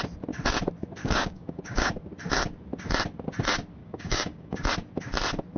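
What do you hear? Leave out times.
MIG welder stitch-welding a repair panel to a car wheel arch's thin body steel.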